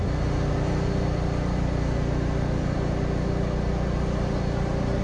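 Engine-room noise of a Wärtsilä RT-flex82T seven-cylinder two-stroke marine diesel main engine running: a loud, steady drone with a low hum. The sound changes abruptly near the end.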